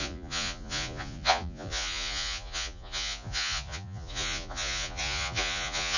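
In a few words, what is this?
spray bottle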